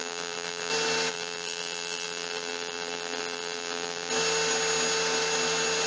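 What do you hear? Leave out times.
Small wet tile saw running with a steady whine, its blade grinding through a small piece of rock fed into it to cut a die.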